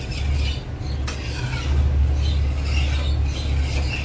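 Metal ladle stirring watery semolina halwa in a kadhai, scraping the bottom of the pan with short squeaky scrapes and irregular light clicks. A steady low hum runs underneath.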